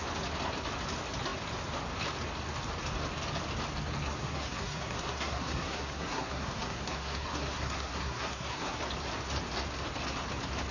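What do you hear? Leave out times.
Steady rain falling.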